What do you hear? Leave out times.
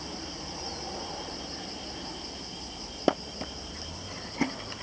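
Steady high-pitched insect chorus.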